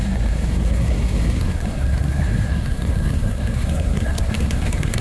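A Harley-Davidson Street Glide Special's Milwaukee-Eight V-twin running steadily at low revs, picked up by the rider's helmet microphone as a steady low rumble.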